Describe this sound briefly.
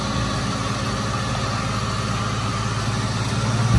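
A multicab mini truck's engine running steadily as it tows a boat on ropes in four-wheel-drive low range.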